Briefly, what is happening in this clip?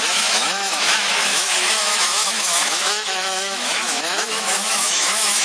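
Several 85 cc two-stroke motocross bikes racing, their engines revving up and down, with the pitch rising and falling again and again as more than one bike overlaps.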